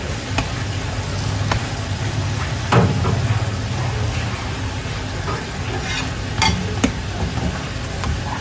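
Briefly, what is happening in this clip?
Pita bread heating on a hot black iron tawa, a steady low sizzle and hiss, broken by a handful of sharp taps and scrapes of a metal spatula against the pan.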